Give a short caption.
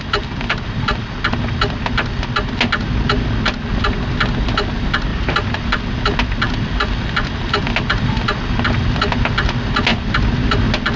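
A clock ticking at a steady, fast, even beat, over a low rumble that slowly swells louder.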